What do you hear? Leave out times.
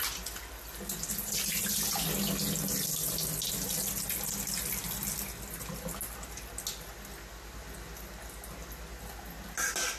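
Raw chicken gizzards being rinsed by hand in a steel bowl at a stainless steel sink.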